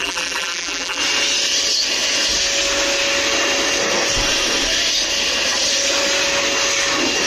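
Air blower running steadily, blowing dust off sound-system amplifiers and speakers: a dense rushing hiss with a thin steady whine from its fan motor.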